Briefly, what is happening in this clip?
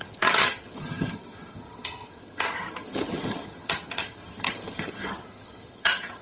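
Small plastic parts of a push-button thermos cap being handled, pulled apart and set down on a wooden table: scattered light clicks and knocks.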